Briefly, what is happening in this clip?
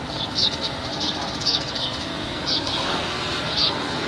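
Steady outdoor rumble of motor vehicles.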